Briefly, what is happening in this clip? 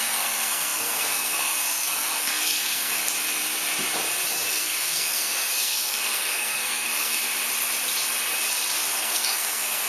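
Handheld shower head spraying water steadily: a continuous hiss.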